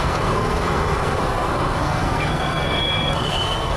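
Yamaha MT-15 motorcycle riding slowly through traffic: a steady engine-and-road rumble with wind on the microphone. Faint high-pitched tones from other traffic sound about two and a half seconds in.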